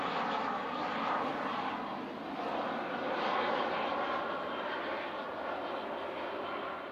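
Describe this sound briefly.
Boeing 737-400's CFM56-3 turbofan engines on final approach at landing thrust.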